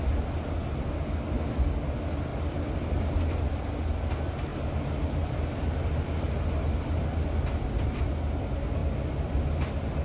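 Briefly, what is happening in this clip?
Interior noise of a Volvo B9TL double-decker bus on the move, heard from the upper deck: a steady low drone of the diesel engine and road, with a few faint clicks and rattles from the body now and then.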